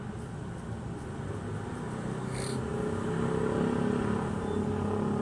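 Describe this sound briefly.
A motor vehicle's engine running with a steady hum that grows steadily louder as it draws near.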